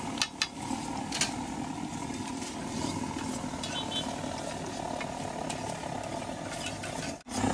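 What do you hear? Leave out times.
Steady low rumble of a busy street-food stall, with faint background voices and a few light ticks.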